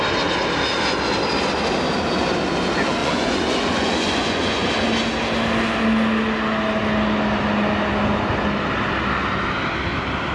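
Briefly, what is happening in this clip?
Boeing 767 twin-engine jet airliner passing low on landing approach: steady jet engine noise with high whining tones that drift slightly lower as it goes by.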